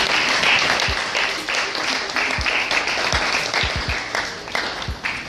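Audience applauding, many hands clapping at once, loud at first and dying away toward the end.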